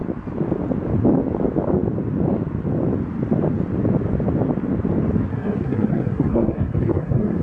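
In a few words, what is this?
bus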